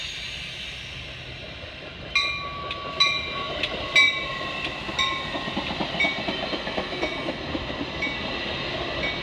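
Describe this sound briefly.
Metra push-pull commuter train passing close.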